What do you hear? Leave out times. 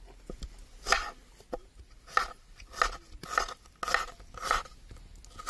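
Kitchen knife chopping ginger and small red onions on a cutting board.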